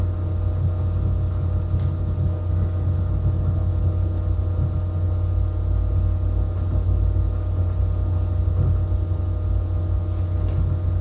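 Steady low electrical hum with a few faint steady tones above it, unchanging throughout: mains-type hum in the recording's background.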